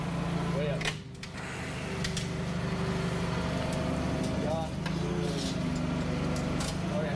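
Propane UniCarriers forklift's engine running steadily, a low drone with a brief drop in level about a second in.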